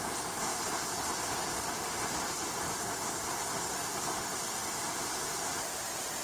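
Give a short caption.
Waterfall cascading down a rock face into a pool: a steady, unbroken rush of falling water.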